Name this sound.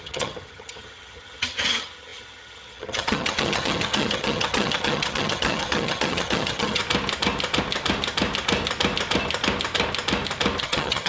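power hammer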